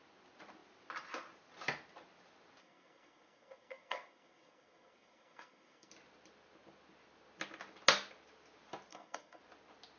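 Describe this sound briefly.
Irregular clicks, taps and light rattles from hands and a small screwdriver working on a laptop's plastic case and hinge area during disassembly, coming in uneven clusters with a few louder knocks.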